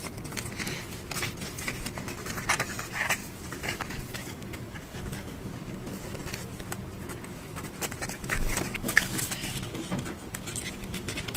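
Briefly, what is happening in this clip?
Foam-board 3D puzzle pieces handled and pushed into their slots: faint, irregular scraping, clicking and rustling of the printed foam board.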